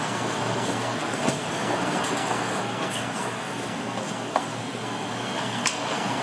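A Chinese cleaver slicing rice sausage on a wooden chopping block, the blade knocking on the wood a few times, over a steady loud rumbling background noise.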